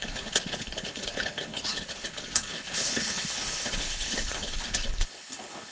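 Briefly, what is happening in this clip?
Water boiling in a steel mug on a wood stove's hot plate: bubbling and hissing with small clicks and rattles.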